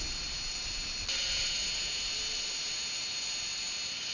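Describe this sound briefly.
Bench disc sander grinding a wooden lure blank against its spinning abrasive disc: a steady hiss with faint high whining tones.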